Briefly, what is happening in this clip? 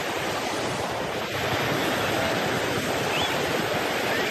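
Sea surf: waves breaking and foaming in the shallows, a steady rush of water.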